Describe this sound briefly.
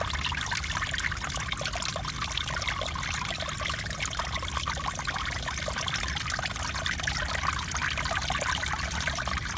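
Small woodland stream trickling steadily over leaves and mossy logs.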